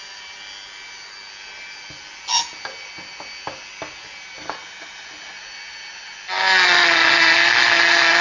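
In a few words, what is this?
rotary tool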